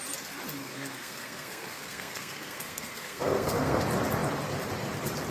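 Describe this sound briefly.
Heavy thunderstorm rain falling on a street, a steady hiss of drops.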